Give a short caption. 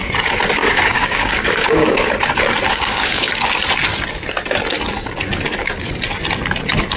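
Crunching and clattering of movement over a rough, rocky trail: a constant rough noise full of small knocks and rattles.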